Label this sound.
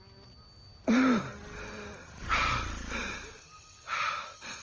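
forest ambience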